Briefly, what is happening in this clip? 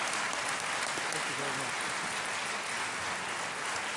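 A seated audience applauding steadily, the clapping slowly easing off.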